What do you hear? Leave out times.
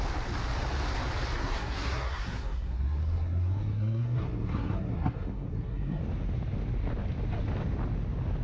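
Wind buffeting the microphone of a camera mounted outside a moving 2003 Subaru Forester, over the car's rumble on a snowy, icy dirt road, with scattered clicks and knocks.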